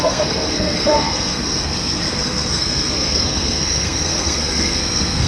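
Steady high-pitched chirring of insects such as crickets, over a faint low rumble.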